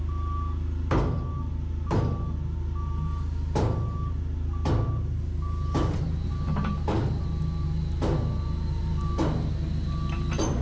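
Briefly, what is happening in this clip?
Doosan forklift backing up.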